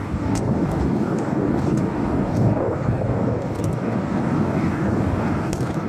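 Wind buffeting a handheld phone's microphone on a moving bicycle: a steady low rumble, with a few faint ticks.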